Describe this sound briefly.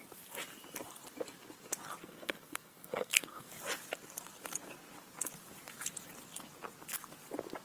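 Chewing and biting of chocolate ice cream cake: irregular wet mouth sounds and soft clicks, with a few louder bites.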